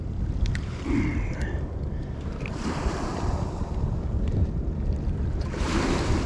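Wind buffeting the microphone with a steady low rumble, in gusts that swell about two and a half seconds in and again near the end.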